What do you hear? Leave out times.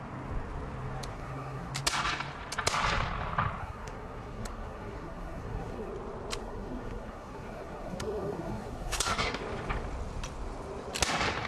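Flintlock muskets fired one after another down a line of soldiers in a feu de joie.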